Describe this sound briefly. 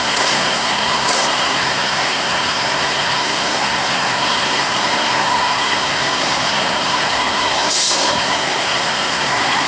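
Heavy tow truck's diesel engine running steadily.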